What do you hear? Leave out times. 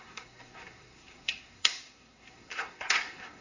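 Dry oven-ready lasagna noodles being snapped and set down in a baking pan: a string of sharp, irregular clicks and snaps.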